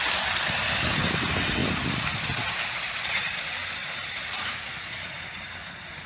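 Miniature steam locomotive hauling goods wagons past at close range and then running away, its steam and wheels-on-rail noise fading as it goes. A few sharp clicks come in the second half.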